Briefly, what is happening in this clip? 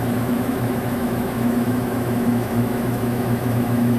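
Vertical CNC lathe running with a heavy steel ring spinning on its table: a steady machine hum with two constant low tones.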